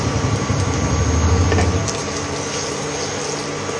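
Glass-top induction cooktop humming steadily under a pan, with a deeper low rumble that stops about two seconds in.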